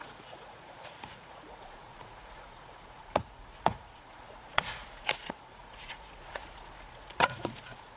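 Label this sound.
bow saw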